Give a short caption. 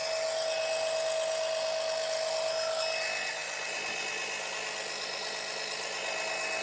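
Small battery-powered electric oil-extraction suction pump switched on, starting abruptly and running steadily with a whining tone. It is running but drawing no oil up the dipstick tube.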